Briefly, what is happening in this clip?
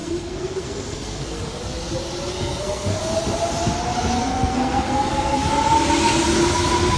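Tobu 9000 series electric train (set 9101F) pulling away from a station: the traction motor whine climbs steadily in pitch as it gathers speed, with a few clacks of wheels over rail joints.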